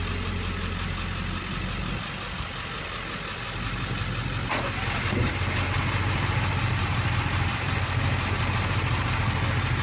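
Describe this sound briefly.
Heavy-duty pickup truck engine running steadily at low speed and idling while towing a scale trailer.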